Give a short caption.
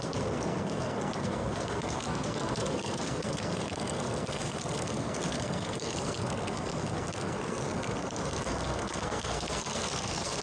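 Outdoor street ambience.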